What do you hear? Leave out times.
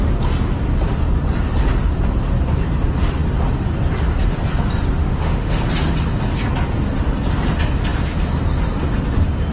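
Passenger coaches of an arriving express train rolling along a station platform: wheels clicking over rail joints over a steady low rumble.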